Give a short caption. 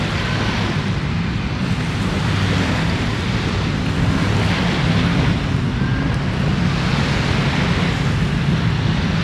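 Small sea waves washing onto a sandy beach.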